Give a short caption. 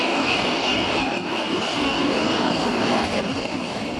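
Military fighter jet engines running on the ground: a steady high whine over a lower rumble that swells and fades a couple of times.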